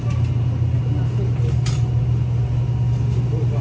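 Steady low mechanical hum running without change, with a couple of faint clicks.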